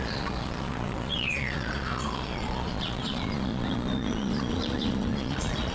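Small birds chirping in short high notes, with one long falling whistle about a second in. A low hum rises and fades again through the middle.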